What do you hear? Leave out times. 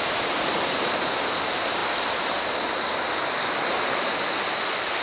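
Mediterranean surf washing over rocks and sand, with a steady high cicada buzz.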